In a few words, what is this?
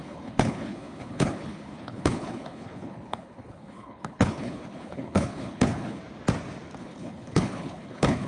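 fireworks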